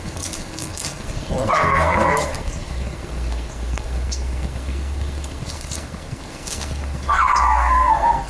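A dog whimpering briefly, twice: about one and a half seconds in and again near the end, over a steady low rumble.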